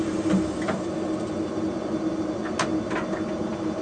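A lit gas hob burner hissing steadily under a low hum, with a few light metallic clicks and clinks as an aluminium stovetop kettle is handled on the hob.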